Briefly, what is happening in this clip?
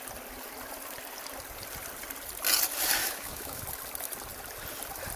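Water running steadily down a gold-panning sluice box and over its riffles, carrying fine gravel.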